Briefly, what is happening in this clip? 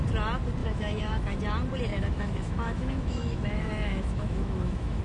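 Steady low rumble of a car heard from inside the cabin, with a voice coming and going over it.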